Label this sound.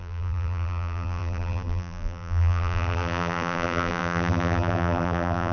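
truck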